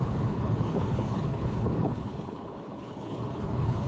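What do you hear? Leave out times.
Steady low rumble and wind noise heard from inside a moving car, mixed with the rolling of a double-stack intermodal freight train on the track alongside.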